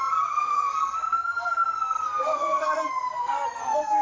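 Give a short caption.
Emergency-vehicle sirens wailing.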